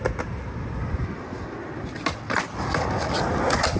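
Skateboard rolling on concrete with a steady low rumble, broken by a few sharp clacks in the second half. The loudest clack, just before the end, is the tail popping for a switch pop shove-it.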